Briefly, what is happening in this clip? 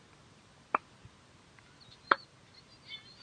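Tennis balls struck by rackets and bouncing on a hard court in a practice rally.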